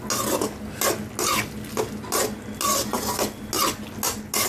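A perforated metal ladle stirring chicken in gravy in a metal kadai: repeated scrapes and clinks against the pan, about two a second and irregular.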